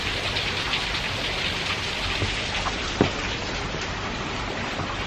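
Steady rain-like hiss of a thin, low-flow waterfall splashing onto rocks, with a faint click about three seconds in.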